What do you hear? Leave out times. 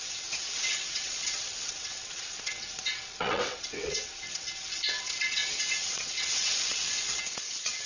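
Tomato wedges sizzling in hot oil in a pan over high heat: a steady frying hiss that swells louder in places.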